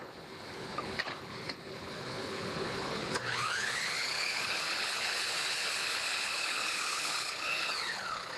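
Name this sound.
miter saw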